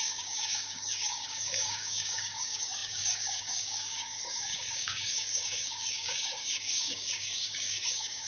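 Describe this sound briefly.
A blackboard duster rubbing across a chalkboard in quick, repeated strokes, wiping chalk off the board.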